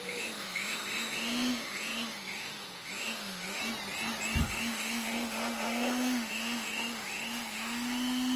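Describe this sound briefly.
Handheld electric air blower running, blowing dust out of an electrical panel: a steady rush of air under a motor whine.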